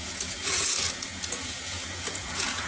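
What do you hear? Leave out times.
A plastic jar of coins and banknotes being picked up and handled: a few knocks and coin clinks.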